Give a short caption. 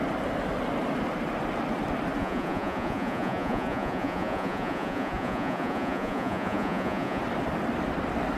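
Fast, shallow river rushing over rocks in rapids: a steady wash of whitewater noise.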